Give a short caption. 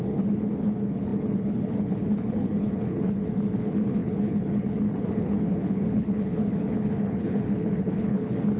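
Boeing 787-9 cabin noise in cruise, heard at a window seat: a steady rush of air and engine drone with a constant low hum.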